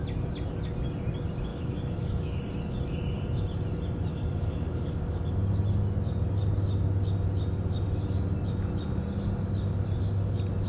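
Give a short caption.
Outdoor ambience: birds chirping on and off.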